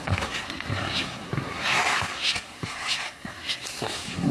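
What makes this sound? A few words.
footsteps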